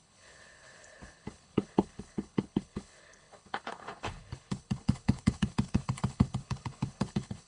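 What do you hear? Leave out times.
A paint-loaded sponge dauber pounced through a stencil onto cardstock.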